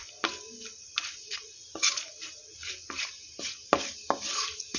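Whole spices (bay leaves, cinnamon, cumin seeds) sizzling in hot oil in a non-stick pan, while a wooden spatula stirs them with irregular sharp knocks and scrapes against the pan.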